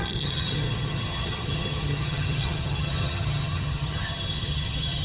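A vehicle horn toots once, for about half a second, at the start, over a steady low rumble of traffic.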